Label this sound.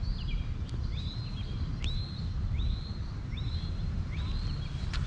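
bird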